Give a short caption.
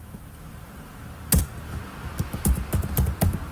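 Keystrokes on a computer keyboard.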